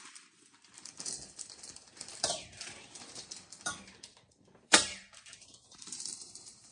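Paper rustling and crinkling as presents are handled and unwrapped, with a few sharp clicks and snaps; the loudest snap comes about four and a half seconds in.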